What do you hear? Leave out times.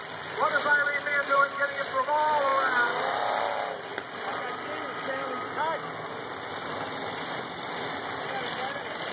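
Several demolition derby cars' engines running and revving together in the arena, a steady loud din, with voices heard over it in short spells.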